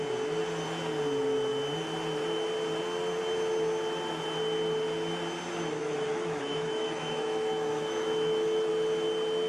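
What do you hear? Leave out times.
Hoover WindTunnel 2 Pet Rewind bagless upright vacuum cleaner switched on.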